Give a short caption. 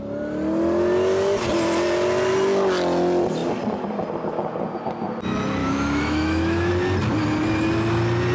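Fully built twin-turbo, supercharged Ford Coyote V8 accelerating hard through the gears of its paddle-shifted sequential gearbox. The engine note climbs in pitch on each pull and drops sharply at each quick upshift, several times.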